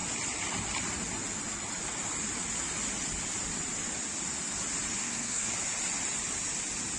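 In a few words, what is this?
fountain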